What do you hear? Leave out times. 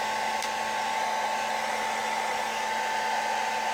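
Remington Power Dry 2000 hair dryer switched on.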